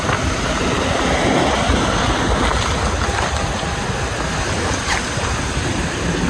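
Street ambience: a steady rushing noise of wind buffeting the microphone over distant traffic, with a few faint clicks.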